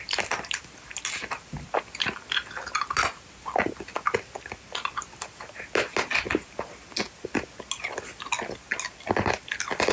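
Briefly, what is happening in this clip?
A child chewing and crunching a Lemonhead hard candy close to the microphone: irregular crunches and mouth clicks.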